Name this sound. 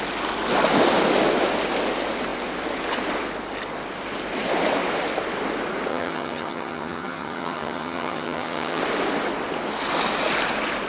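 sea waves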